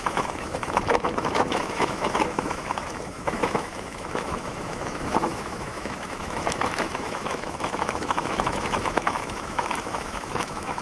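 Mountain bike riding down a rocky forest trail: tyres crunching over stones, gravel and dry leaves, and the bike rattling over the bumps in a steady crackle of small knocks.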